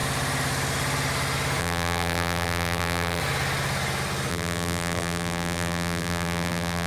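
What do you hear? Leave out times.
Yamaha Royal Star Venture 1300's V4 engine idling steadily through its stock dual exhaust.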